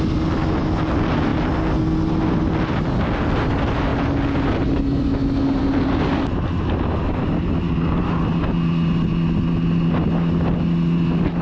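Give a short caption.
Motorcycle engine running steadily at road speed, with wind rushing over the microphone.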